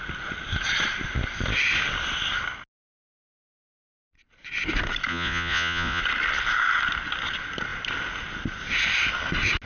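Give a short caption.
Ice hockey skates scraping and carving on rink ice, with sharp clacks of sticks on pucks, over a steady high hum.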